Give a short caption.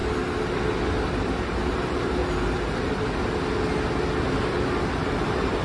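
Steady hum and low rumble of a passenger train beside an underground station platform.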